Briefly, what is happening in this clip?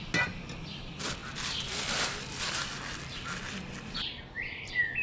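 Birds chirping in short calls.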